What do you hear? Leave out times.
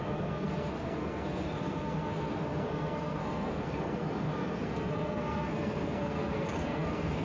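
Electric locomotive hauling a rake of passenger coaches as it departs and pulls past. It runs with a steady drone and several tones that slide in pitch, and it gets louder as the train gathers way.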